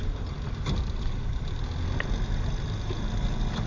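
Small boat outboard motor idling with a steady low rumble, with a few light clicks as the wire-and-mesh crab pot is handled.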